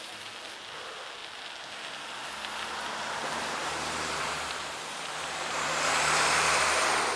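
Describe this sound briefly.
A truck passing close alongside a bicycle.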